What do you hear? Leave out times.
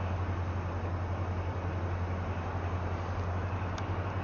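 Steady low mechanical hum under a constant rushing noise, outdoor industrial or roadway din.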